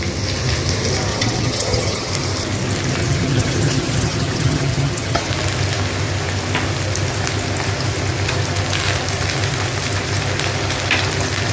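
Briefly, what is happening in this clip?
Sliced onions with bay leaves and whole garam masala sizzling in hot oil in a metal karahi, stirred with a flat metal spatula that scrapes the pan.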